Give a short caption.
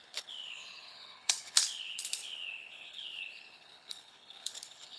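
Songbirds singing in woodland: many short, varied whistled phrases. A few sharp cracks cut in.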